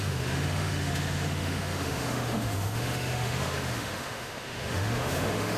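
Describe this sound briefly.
Ram 1500 Rebel pickup's 5.7 Hemi V8 revving up and down again and again.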